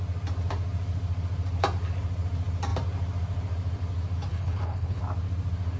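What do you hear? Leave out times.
Steady low hum throughout.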